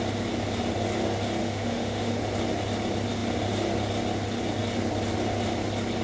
Table Fan
wind, machine, blow, fan, blowing, air